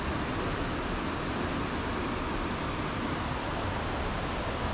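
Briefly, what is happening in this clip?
Steady, even rushing noise of open-air ambience.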